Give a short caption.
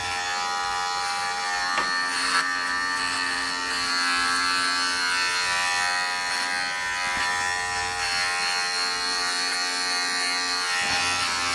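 Electric dog grooming clippers running with a steady buzz as they trim the hair between a dog's paw pads.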